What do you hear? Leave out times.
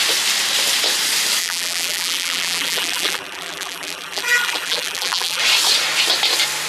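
Stir-frying in a wok over a high gas flame: sizzling that swells several times and falls back between surges, over busy street noise.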